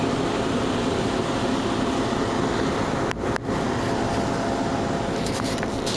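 Steady outdoor city background noise at night: an even hiss with a faint low machine hum. Two brief clicks come a little after halfway.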